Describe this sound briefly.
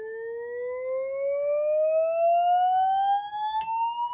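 A phone tone-generator app's test tone sweeping.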